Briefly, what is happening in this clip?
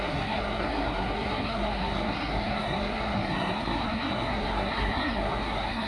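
Twin WCAG-1 electric locomotives passing slowly at arrival, with a steady running noise and a faint high whine.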